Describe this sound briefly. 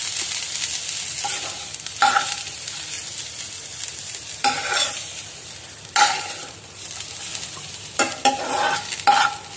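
Sliced onions sizzling in hot oil in a nonstick kadai while a steel spoon scrapes and knocks against the pan, scooping them out.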